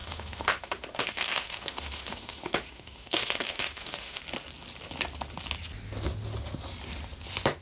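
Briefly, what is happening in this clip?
Blocks of gym chalk crushed and crumbled by hand in a bamboo bowl: a continuous crisp crunching and crackling as the blocks break apart.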